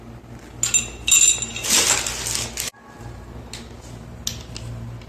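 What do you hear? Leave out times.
Metal tap parts and brass plumbing fittings clinking together as they are handled.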